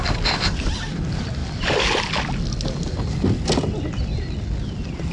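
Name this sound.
fish splash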